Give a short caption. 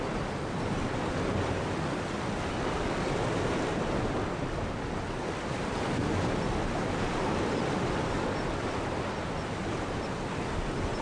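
Ocean surf.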